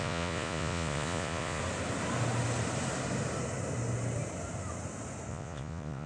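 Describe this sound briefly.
Ocean surf breaking on rocks below a clifftop, a steady rushing hiss, with wind buffeting the phone's microphone in uneven low rumbles.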